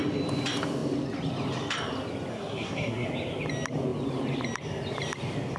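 Gate opener keypad being keyed: four button presses in the second half, each a sharp click with a short high beep, as a four-digit guest PIN is entered.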